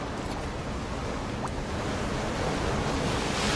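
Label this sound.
ocean waves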